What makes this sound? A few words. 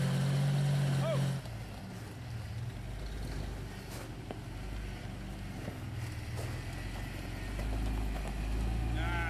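jeep engine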